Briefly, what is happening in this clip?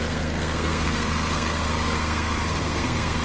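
Diesel multiple-unit passenger train's engine idling at the platform with a steady low hum.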